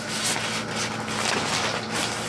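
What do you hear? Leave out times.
Rustling and handling of a thin shopping bag and parcel packaging.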